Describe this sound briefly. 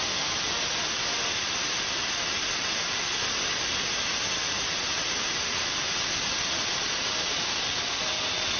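Steam escaping from a standing GWR Hall class 4-6-0 steam locomotive: a loud, steady hiss.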